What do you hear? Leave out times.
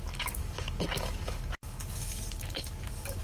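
A person eating a large chocolate chip cookie: close-up bites and chewing, heard as many small crumbly clicks and crunches.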